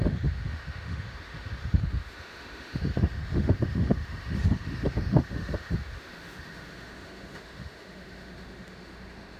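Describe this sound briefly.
Mitsubishi Minicab kei truck's small three-cylinder engine idling steadily.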